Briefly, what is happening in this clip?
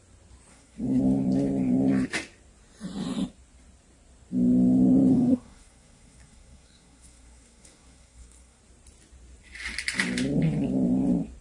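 Domestic tabby cat giving low, drawn-out growling yowls over a small snake it has caught.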